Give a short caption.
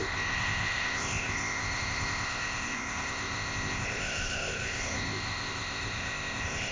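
Corded electric hair clippers running steadily while cutting a design into short hair.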